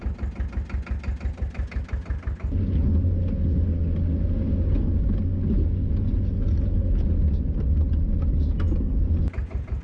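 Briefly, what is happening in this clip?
Off-road 4x4's engine running at low revs with an even throb.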